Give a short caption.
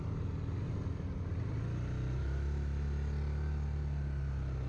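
Suzuki GZ250's single-cylinder four-stroke engine running as the bike rides along.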